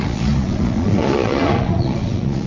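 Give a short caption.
Kitchen handling sounds.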